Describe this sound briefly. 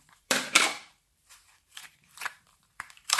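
Handfuls of slime being pressed, poked and squeezed by hand, giving short bursts of crackling and popping at irregular intervals with quiet gaps between them.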